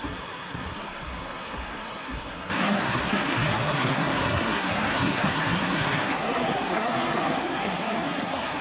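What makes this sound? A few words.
creek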